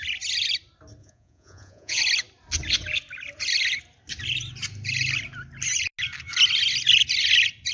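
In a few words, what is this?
budgie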